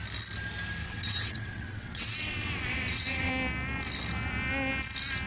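Socket ratchet with a T30 Torx bit clicking in repeated strokes, about one a second, as it backs out a long handlebar screw. From about one and a half seconds in, a mosquito whines close to the microphone, its pitch wavering.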